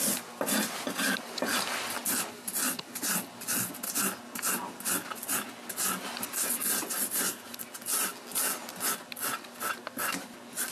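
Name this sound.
rasp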